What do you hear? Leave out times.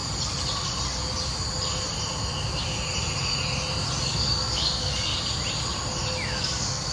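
Outdoor insect chorus: a steady high-pitched trill.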